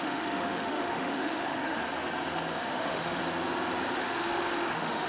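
Kubota M6040SU tractor's diesel engine running steadily under load while it drives a rear rotary tiller through wet paddy mud.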